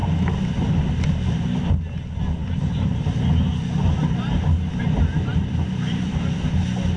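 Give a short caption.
Wind buffeting the microphone of a small motorboat underway, a steady low rumble, with the boat's motor and the hull running over light chop beneath it.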